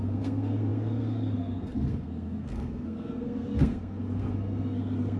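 Car driving, heard from inside the cabin: a steady low engine and road rumble, with a few light knocks and a louder thump about three and a half seconds in.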